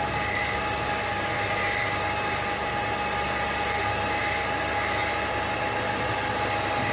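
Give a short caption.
Belt-driven wood lathe running with a steady hum while a hand-held turning tool scrapes and cuts a spinning wooden spindle.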